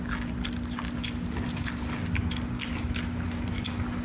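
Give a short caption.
A drowsy child chewing slowly with food in his open mouth, giving faint, scattered mouth clicks over a steady low hum.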